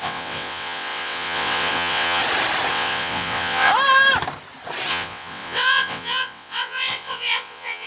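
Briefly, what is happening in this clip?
Heavy storm rain pouring steadily, with high-pitched voices calling and talking over it at intervals.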